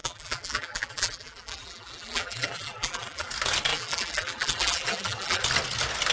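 Marbles rolling and clattering through a Gravitrax marble run's plastic track and green spiral: a steady run of small clicks and rattles that starts about a third of half a second in.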